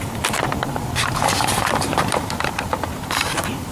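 Footsteps over a debris-strewn floor: an irregular run of crunches and scuffs, the loudest about half a second in.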